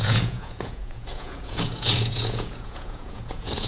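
Paper tear strip being ripped along the seal of a Nothing Ear (1) earbuds box, in three short ripping pulls about two seconds apart.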